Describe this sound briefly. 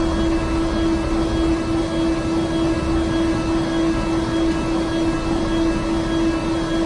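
DMG MORI DMU-50 five-axis mill cutting a metal block at a high feed rate (1600 inches per minute) with a Kennametal cutter under flood coolant. A steady pitched tone from the cut sits over a constant wash of spray noise, unbroken throughout.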